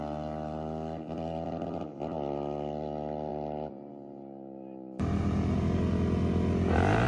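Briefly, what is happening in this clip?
Sport quad engines at full throttle in drag runs. Two quads launch and accelerate, their pitch climbing through each gear and dropping at every shift.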